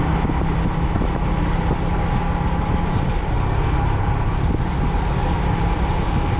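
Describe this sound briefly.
Yamaha MT-15's single-cylinder engine running steadily under wind and road noise while riding.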